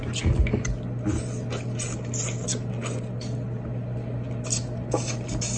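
Close-up eating sounds: crab legs being picked apart and the meat chewed, a run of short, irregular wet clicks and crackles. A steady low hum runs underneath.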